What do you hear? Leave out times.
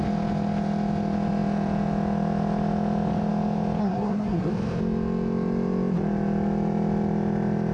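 Twin-cylinder race motorcycle engine running at a fairly steady speed, recorded onboard, with its pitch shifting and gliding a few times as the rider changes throttle and gears.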